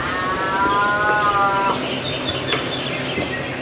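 A faint, long drawn-out call of steady pitch that ends about two seconds in, followed by a few soft ticks in otherwise quiet surroundings.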